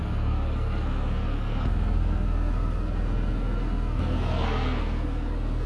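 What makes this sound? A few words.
car engine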